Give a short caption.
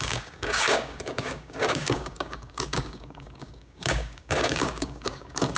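A fingerboard clacking and scraping against the edge of a cardboard box and the tabletop: irregular runs of small clicks and taps from its wheels and deck, with short scrapes between them.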